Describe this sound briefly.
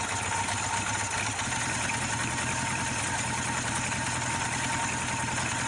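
Honda CB750's air-cooled inline-four idling, heard close at the exhaust pipes.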